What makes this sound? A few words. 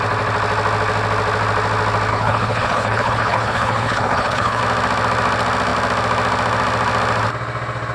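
motorcycle engine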